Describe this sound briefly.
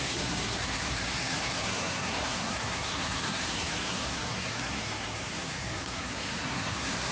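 Street traffic passing on a rain-wet road: vehicles go by one after another, each swelling in a hiss of tyres over a steady low engine rumble.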